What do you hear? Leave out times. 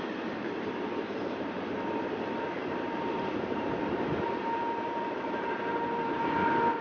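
Double-stack intermodal container cars of a long freight train rolling past, with a steady high-pitched squeal over the rumble.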